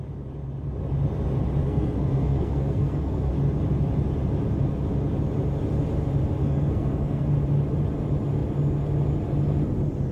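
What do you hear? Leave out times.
Trailer truck's diesel engine running steadily under way.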